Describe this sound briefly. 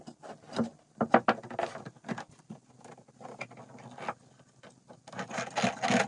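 Hands working a wooden glue-up: thin wooden strips rubbing and shifting against each other, with sharp knocks and clicks as bar clamps are fitted and tightened onto the laminated strips.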